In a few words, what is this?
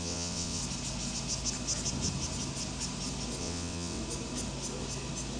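insect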